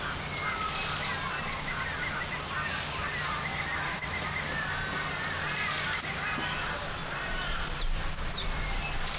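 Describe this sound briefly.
Several birds calling and chirping in the background, short high calls and trills scattered throughout, over a steady low hum.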